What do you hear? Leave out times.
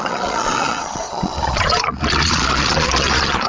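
Scuba diver breathing through a regulator underwater.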